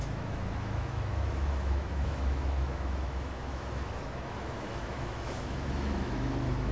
Galatas, Crete, church in the jetty
inside the little church on a jetty
Galatas, Greece